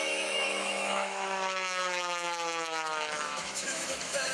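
Extra 330LX aerobatic plane's engine and propeller at high power, the tone falling steadily in pitch as it passes and pulls up into a vertical climb.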